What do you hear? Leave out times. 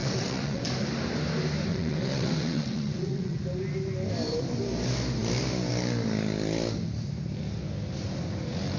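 Several racing quads with single-cylinder four-stroke 450 engines lapping a dirt oval together, engines revving up and backing off through the turns so that their pitches rise and fall over one another.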